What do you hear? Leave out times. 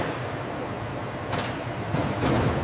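Metal clunks from a heavy gearbox housing swinging on crane slings as it is set against its mount points: three knocks over steady workshop background noise.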